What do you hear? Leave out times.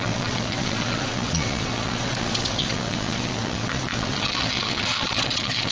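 Small screwdriver turning the heatsink screws on the back of a graphics card, making bursts of fine metal clicking and scraping.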